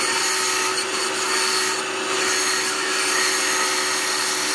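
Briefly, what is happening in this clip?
A benchtop band saw cutting out a small wooden lure blank, the cutting sound rising and falling.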